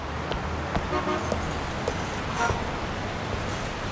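Street traffic ambience: a steady wash of passing-traffic noise. Over it come sharp footsteps, about two a second, during the first two seconds, and a couple of short tones.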